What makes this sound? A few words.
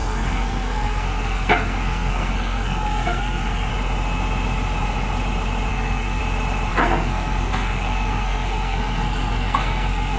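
excavator engine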